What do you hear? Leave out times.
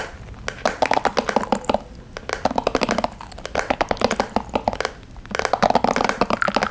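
Close-miked lip gloss sounds: applicator wands worked in and out of their tubes and sticky, wet smacking of glossed lips, a rapid string of small clicks.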